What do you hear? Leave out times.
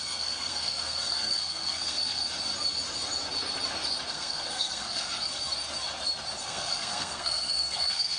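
Shantui SD16 crawler bulldozer working, its diesel engine running under load while the steel tracks clank and squeal as it pushes soil and rocks.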